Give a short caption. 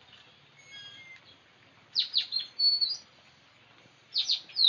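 Blue-rumped parrots (tanau) calling: clusters of short, sharp, high-pitched calls, each dropping quickly in pitch.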